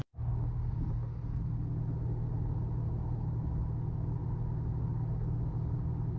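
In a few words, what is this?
car engine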